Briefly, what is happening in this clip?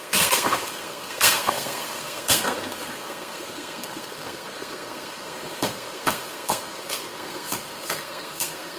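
Sharp knocks of hand-tool strikes on bamboo.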